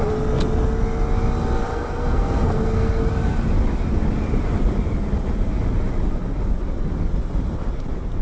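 Kawasaki Ninja ZX-4RR's 400 cc inline-four engine pulling under way, its note rising slowly, then giving way about three and a half seconds in to a loud rush of wind on the helmet microphone.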